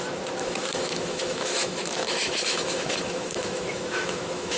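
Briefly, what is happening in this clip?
Steady hum of aquarium equipment, with scattered sharp clicks and short crackling bursts, busiest in the first two thirds.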